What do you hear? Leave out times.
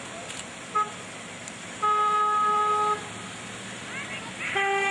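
Car horns of a wedding convoy honking.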